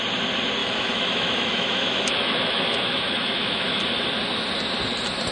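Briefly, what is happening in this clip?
Steady, even rush of water spilling over the lagoons' cascades, running high with winter floodwater.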